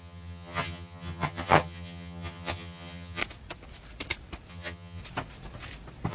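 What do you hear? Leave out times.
Scattered knocks and clicks from an electric crepe pan being handled on a tabletop.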